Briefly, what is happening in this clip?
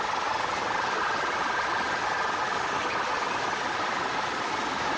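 Truck-mounted DJ speaker rig playing loud, so overloaded in the phone recording that it comes out as a steady rough drone with no clear tune.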